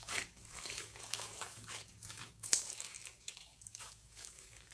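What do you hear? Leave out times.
Hands squeezing and kneading a large lump of slime mixed with foam beads: irregular wet crackling and squelching.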